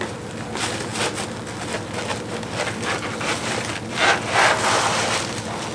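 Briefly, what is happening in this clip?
Tissue-paper wrapping rustling and crinkling as it is handled and pulled about inside a cardboard box.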